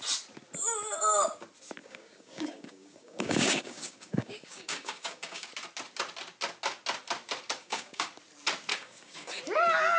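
A child's brief high squeals, a loud thump and rustle about three and a half seconds in, then a fast run of light clicks and taps for several seconds, with another short squeal near the end.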